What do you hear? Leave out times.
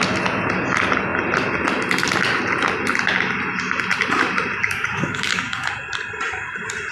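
Butter paper crinkling and crackling as it is peeled away from the set chocolate lattice on the side of a cake.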